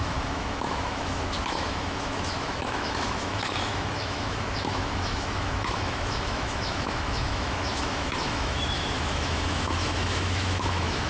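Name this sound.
tennis ball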